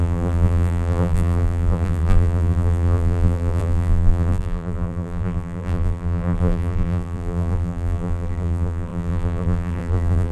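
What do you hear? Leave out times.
Car driving slowly over a rough, rocky dirt road, heard from inside the cabin: a steady low rumble of engine and tyres, with scattered knocks and clicks as the car jolts over the bumps.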